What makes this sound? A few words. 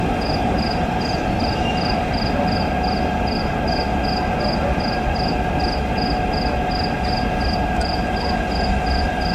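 cricket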